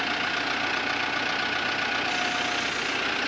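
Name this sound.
grain auger, tractor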